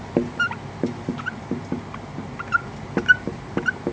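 Marker pen squeaking and tapping on a whiteboard as words are written: a faint run of short squeaks and ticks, about three a second, one for each pen stroke.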